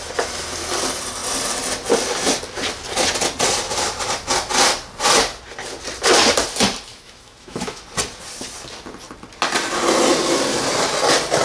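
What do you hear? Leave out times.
Cardboard shipping box and plastic wrapping being cut with a knife and torn away by hand.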